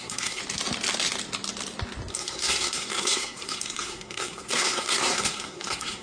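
Foil trading-card pack wrapper crinkling as it is handled and torn open, in a few sharp bursts of rustling, the loudest about a third of the way in and again near the two-thirds mark.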